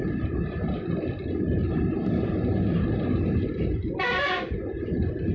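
Steady engine and road rumble of a moving bus, heard from inside the bus. One short, loud horn blast comes about four seconds in.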